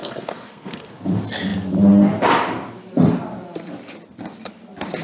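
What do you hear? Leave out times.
Scattered light clicks and knocks of small objects being handled on a wooden dresser top.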